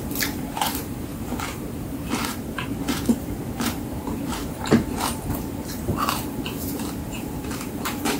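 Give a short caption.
Close chewing and crunching of crispy three-flavour salad with crispy fried fish, crispy pork and pork rinds.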